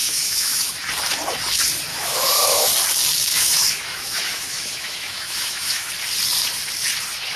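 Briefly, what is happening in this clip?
A wet rug being washed by hand: a steady wet hiss of scrubbing and water working over the soaked pile.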